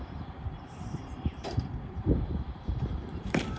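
A baseball pitch smacking into the catcher's mitt once, a single sharp pop near the end, over faint open-air background.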